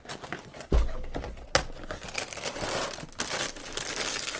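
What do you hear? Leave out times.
Cereal box being opened, its cardboard flaps torn open and the plastic inner bag crinkling as it is pulled open.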